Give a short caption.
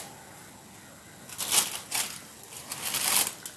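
Aluminium foil crinkling and rustling as foil-covered pans are handled and set on a wire oven rack, in several short spells.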